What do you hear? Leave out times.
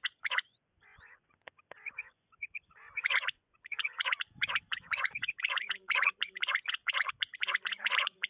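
Common quail calling.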